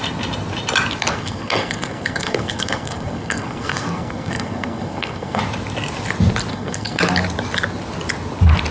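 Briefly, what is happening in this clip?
Pekingese dog crunching dry kibble, with irregular crisp crunches and bites scattered through.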